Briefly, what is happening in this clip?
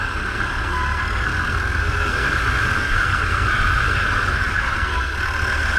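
Racing kart's engine running hard, heard from on board the kart, its pitch rising and falling as the kart accelerates and slows for the corners. Under it runs a steady low rumble.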